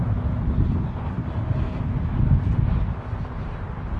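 Wind buffeting the microphone outdoors, an uneven, gusty low rumble.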